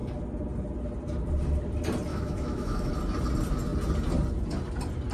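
ThyssenKrupp-modernized hydraulic elevator at its stop, a steady low rumble running throughout. The car doors slide open, with a steady hum from the door operator starting about two seconds in and lasting a couple of seconds.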